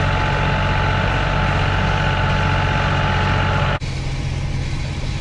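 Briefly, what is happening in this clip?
Case International 385 tractor's engine running steadily as it pulls a V-rake through hay.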